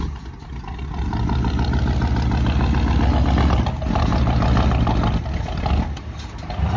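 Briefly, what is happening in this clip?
Pickup truck's diesel engine with a vertical stack exhaust, running unevenly at low revs.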